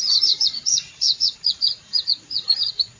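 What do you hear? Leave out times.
Baby chicks peeping: quick, high-pitched cheeps in long runs.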